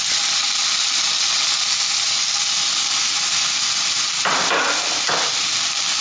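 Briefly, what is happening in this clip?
Ground-chuck burger patties sizzling in olive oil in a stainless steel frying pan.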